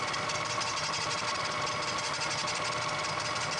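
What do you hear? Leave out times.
Bridgeport milling machine running a fly cutter across a cast-iron drill press table, played back sped up: a steady whine with a rapid, even ticking from the interrupted cut. The cutter bites only on the back of its swing, a sign that the mill head is out of tram.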